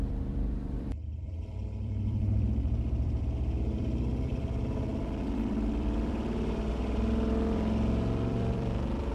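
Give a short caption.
1986 Chevy Suburban's 454 big-block V8 through a 3-inch dual exhaust with Flo-Shine mufflers, heard from inside the cab while accelerating.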